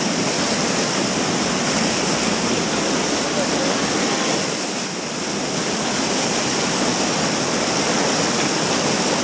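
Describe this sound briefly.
Steady rush of river whitewater churning over rocks in a rapid.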